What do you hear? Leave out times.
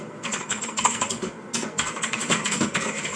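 Fast, continuous typing on a mechanical computer keyboard, dense key clicks broken by a few brief pauses.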